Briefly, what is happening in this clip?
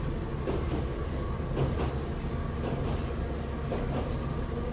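Inside the Kanbara Railway's Moha 31 electric railcar running along the line: a steady low rumble with a faint steady hum, broken by a few sharp clicks of the wheels over rail joints.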